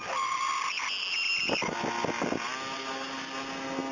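Electric 380 motor and propeller of a small RC foam plane whining at full throttle as it is hand-launched and climbs away. The whine shifts pitch and falls about two seconds in, then holds a lower steady hum.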